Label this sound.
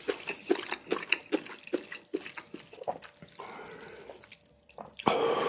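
noodle slurping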